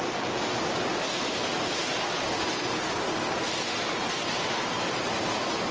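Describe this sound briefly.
100-layer hot press and its hydraulic loading mechanism running: a loud, steady mechanical noise with faint steady whines underneath.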